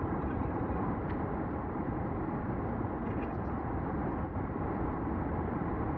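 Steady drone of a Scania S580 truck's V8 engine with road noise at motorway cruising speed, heard from inside the cab.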